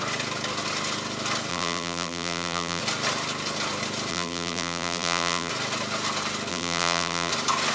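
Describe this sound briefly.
ELIET Minor garden chipper running at full speed and chipping wood: a steady engine hum under a loud, rough rush of shredding.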